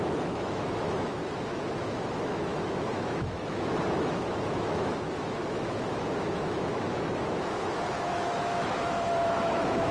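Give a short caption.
Jet engines of a jet-powered drag-racing truck running under power, a loud steady rush of noise.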